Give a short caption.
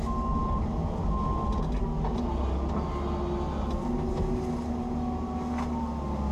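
Komatsu PC160 hydraulic excavator's diesel engine running under load, heard from inside the cab, with a hydraulic whine that comes and goes and shifts in pitch as the boom and bucket work.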